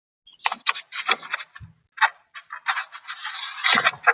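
Handling noise close to a computer microphone: irregular clicks and scratchy rustles, then a rubbing stretch that ends in the loudest knock about four seconds in.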